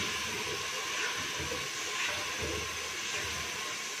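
Onion-tomato masala frying in a clay pot with a steady sizzling hiss, stirred with a wooden spoon that gives a few soft knocks.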